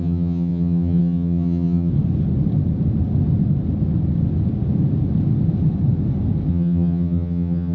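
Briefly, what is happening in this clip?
Boeing 787-10 taxiing, heard inside the cabin: a steady low rumble of the engines and the rolling wheels.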